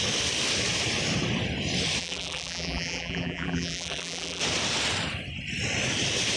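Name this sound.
waves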